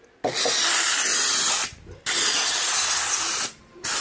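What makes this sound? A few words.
aerosol spray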